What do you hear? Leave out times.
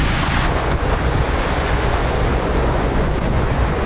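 Ford Bronco Sport's tyres ploughing through a muddy puddle, throwing up mud spray, under a steady rush of wind buffeting the outside-mounted microphone.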